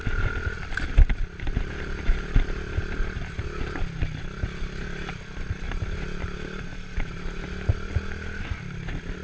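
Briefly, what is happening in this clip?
Small four-wheeler (ATV) engine running under way, its pitch rising and falling over and over as the throttle is worked, with frequent clatter and knocks from the machine over the bumpy dirt trail and a steady high whine.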